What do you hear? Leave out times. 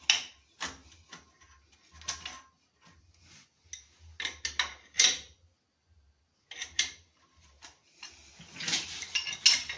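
Metal wrenches clinking and scraping against a toilet's shut-off valve and supply pipe fitting as it is tightened by hand.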